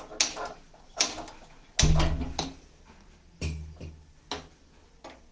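A few irregular sharp clicks and knocks, the loudest about two seconds in, from a clay cooking pot (chatti) being set and handled on a gas stove's burner grate to heat.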